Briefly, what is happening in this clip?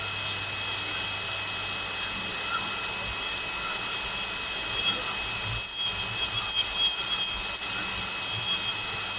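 High-speed dental handpiece with a diamond bur cutting an upper front tooth for a crown preparation.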